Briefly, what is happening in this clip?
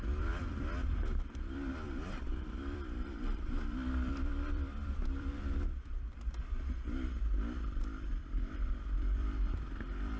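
Beta 300RR two-stroke enduro motorcycle engine under trail riding.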